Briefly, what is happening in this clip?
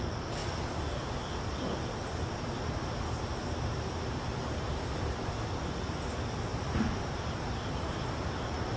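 Steady high-pitched insect trill, cricket-like, over outdoor background noise.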